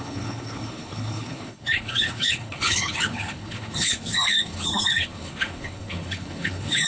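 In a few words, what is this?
animal call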